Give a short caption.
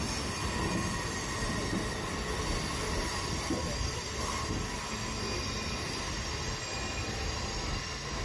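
Passenger train running on the rails, heard from an open-sided car: a steady rumble of wheels and track with high wheel squeal held over it.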